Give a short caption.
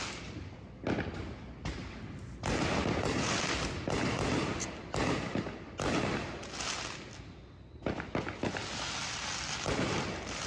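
Aerial consumer fireworks going off around a residential neighborhood: an irregular, continuous run of sharp bangs, each trailing off in echo.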